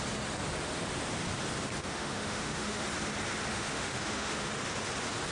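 Steady, even hiss with a faint low hum under it, beginning abruptly at the start.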